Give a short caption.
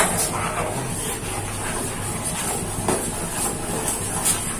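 A steel spoon stirring a milk and sago-powder mixture in a steel pot, with scattered light clicks and scrapes of the spoon against the pot, over a steady hiss. It is kept stirring continuously so the mixture doesn't stick to the bottom.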